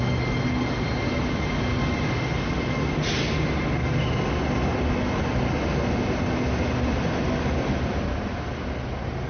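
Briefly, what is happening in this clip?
SRT Red Line electric commuter train at the platform, giving a steady low electrical hum.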